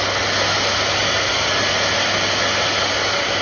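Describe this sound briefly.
Hand-held hair dryer blowing a steady rush of air.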